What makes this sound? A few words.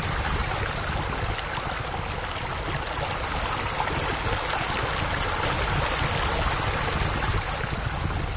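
water feature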